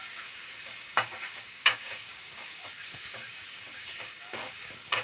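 Chopped onion, tomato and green chilli frying in oil in a steel kadai with a faint steady sizzle, while a metal spatula stirs and scrapes the pan, knocking sharply against the steel a few times.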